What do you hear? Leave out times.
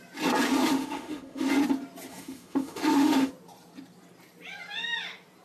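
Wooden pieces being slid and shifted on a plywood box top, with three louder scraping sounds in the first two thirds.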